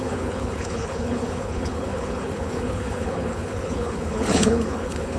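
Honeybees humming from an open, well-populated hive: a steady drone, with a brief louder swell about four seconds in.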